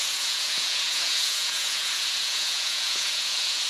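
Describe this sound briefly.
Baby octopus sizzling and frying in a steel wok with a steady hiss, stirred now and then with a bamboo spatula that gives a few brief scrapes and knocks.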